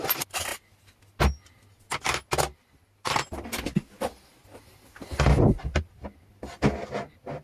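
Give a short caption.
Metal hardware and wooden parts being handled and set down on a wooden workbench.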